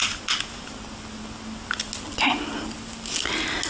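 Small screwdriver turning a screw into the plastic battery cover of a motorized toy mouse: a few light clicks in the first half second, then faint handling of the plastic toy near the end.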